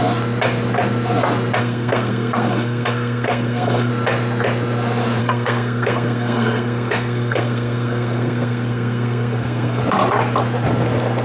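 Light metallic clicks and knocks, about two a second and then a short cluster near the end, as a G56 manual transmission on a jack is worked into position against the engine. Under them runs a steady electrical hum.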